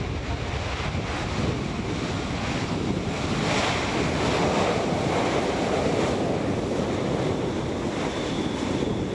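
Jet noise from an Airbus A330-300's Rolls-Royce Trent 700 engines as the airliner rolls out on the runway just after landing, a loud steady rushing rumble. A thin high whine comes in near the end.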